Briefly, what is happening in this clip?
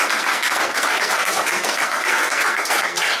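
A room of dinner guests applauding, many hands clapping in a dense, steady patter.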